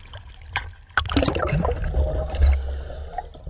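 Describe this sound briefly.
Water sloshing and gurgling around an underwater camera as it moves near the surface beside a sailboat hull in choppy water. Irregular knocks and splashes come and go.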